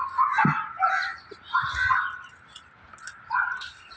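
Small shaggy terrier-type dog whining and yipping in short, high, broken calls, with one low thump just under half a second in.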